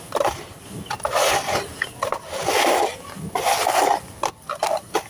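Damp sand squeezed and crumbled by hand in a plastic tub: gritty, crunchy crumbling in several bursts about a second apart, with small crackles between them.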